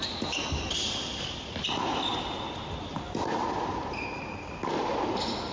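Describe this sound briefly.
Tennis rally on a hard court: sharp pops of racket strings hitting the ball and the ball bouncing, each with a short echo under the covered court's roof.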